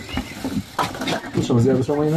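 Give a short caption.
A few quiet words, with two sharp clicks of dishes being handled as food is served onto plates on a metal tray.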